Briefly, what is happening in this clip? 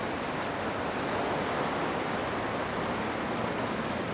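Sea water washing and lapping against a concrete seawall.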